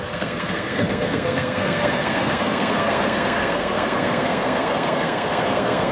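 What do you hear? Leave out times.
JR Freight EF210 electric locomotives hauling container freight trains past at speed over steel bridges: the traction motors' steady whine over the rumble and clickety-clack of wagon wheels on the rails.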